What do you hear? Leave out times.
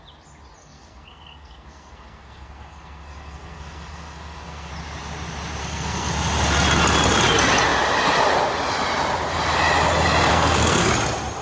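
A test train hauled by two Class 37 diesel locomotives passes over the crossing.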